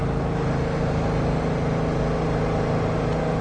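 R62A subway train running alongside the platform: a loud, steady low hum and rumble.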